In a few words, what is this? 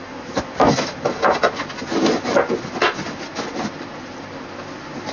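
cordless drill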